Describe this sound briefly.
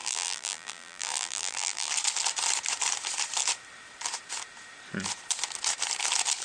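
A Kung Fu Longyuan 3x3 speedcube being turned by hand: rapid runs of plastic clicking and clacking from the turning layers, in three spells with short pauses between. The cube is stiff and dry, with what feels like dried factory lube.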